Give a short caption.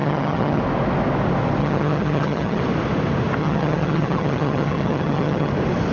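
Idling vehicle engines at the roadside: a steady low hum under a loud, even rushing noise.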